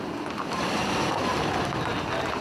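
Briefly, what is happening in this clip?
Subaru Impreza sedan driving slowly past and away across a rough lot: a steady tyre and engine noise with scattered small clicks.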